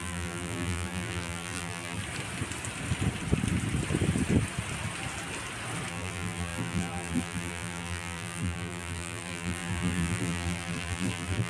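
Heavy monsoon rain pouring steadily onto a street and paving, with louder, low surges about three to five seconds in.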